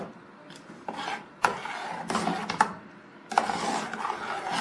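A metal spoon stirring thick porridge in a steel pot, scraping the pot in uneven strokes with a few clinks against its side.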